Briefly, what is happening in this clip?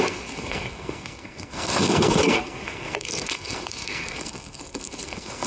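Rustling and crackling handling noise.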